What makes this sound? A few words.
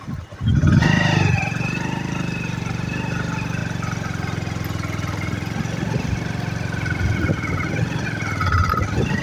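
motorcycle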